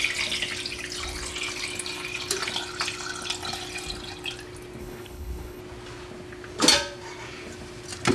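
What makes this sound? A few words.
pouring liquid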